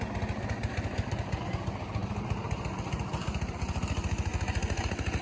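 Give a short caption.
Engine of a site machine running steadily, with a fast, even beat.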